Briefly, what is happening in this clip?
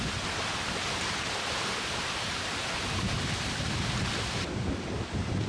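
Severe thunderstorm sounding: a steady hiss of wind and rain.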